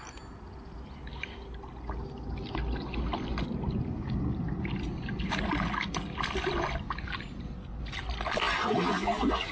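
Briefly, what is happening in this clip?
River water splashing in several bursts as a hooked carp thrashes at the surface and is netted with a landing net.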